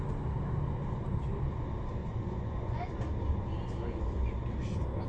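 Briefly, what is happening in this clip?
Manchester Metrolink Bombardier M5000 tram running steadily along the line, its wheels and traction motors making a continuous low rumble heard from inside the driver's cab, with faint indistinct voices.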